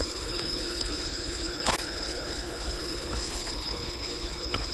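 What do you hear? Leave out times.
Night insects chirping steadily in a high, even trill.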